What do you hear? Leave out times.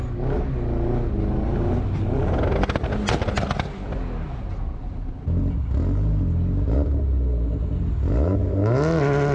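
Turbocharged Mazda Miata four-cylinder heard at the tail of its old exhaust (stock piping into a Jackson Racing muffler) while driving.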